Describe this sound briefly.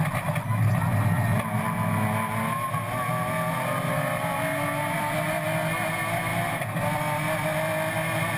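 BMW M3 race car engine running hard at high revs, heard from inside the stripped cabin over a constant low road and drivetrain rumble.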